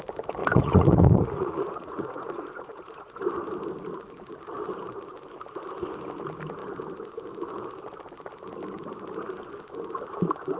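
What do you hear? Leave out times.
Underwater sound picked up by a submerged camera: water swishing and gurgling in uneven swells.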